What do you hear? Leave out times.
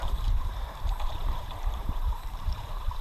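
Shallow brook water rippling and gurgling around a drifting inflatable kayak, over a steady low rumble, with a few sharp clicks.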